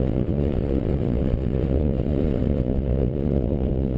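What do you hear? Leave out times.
Steady wind noise buffeting the microphone of a camera mounted on a moving bicycle: a loud, even, low rumble.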